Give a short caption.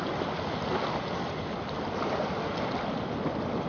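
Steady, even outdoor rush of wind and water, weighted low, with no distinct events standing out.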